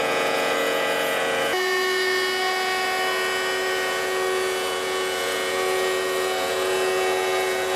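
Router motor in a Ruwi router table running at speed, a steady whine whose pitch shifts about one and a half seconds in, as a wooden board is fed past the bit. The bit is taking a very light cut to clean up a rabbet.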